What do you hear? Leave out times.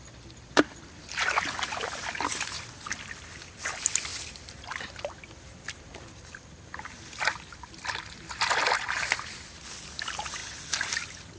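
Shallow water splashing and trickling in short, irregular bursts, with a few sharp clicks among them.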